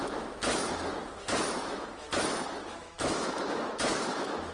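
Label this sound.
gunshot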